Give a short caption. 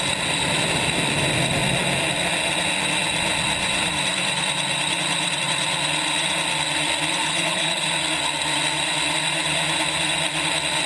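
Quadcopter's four electric motors and propellers whining steadily in flight, heard from a camera on the frame, over a constant rush of wind noise that the owner takes to be mostly prop wash.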